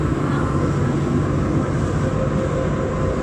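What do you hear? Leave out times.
Steady hum and rumble of running machinery, with a faint steady high tone and a few faint short high ticks.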